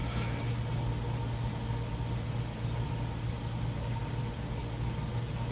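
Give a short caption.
Room air conditioner running with a steady low hum, faint steady tones riding above it.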